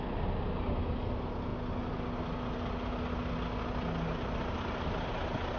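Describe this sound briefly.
A vehicle engine idling, a low rumble with a steady hum.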